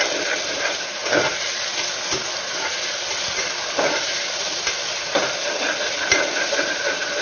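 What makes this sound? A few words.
frying food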